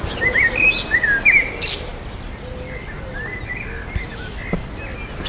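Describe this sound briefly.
Small songbirds chirping and singing in short, scattered phrases over quiet rural background noise.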